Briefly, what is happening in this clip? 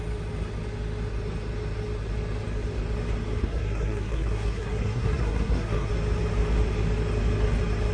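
1952 Morris Minor's four-cylinder side-valve engine running under way, heard from inside the cabin with road noise, its sound building gradually louder through the stretch.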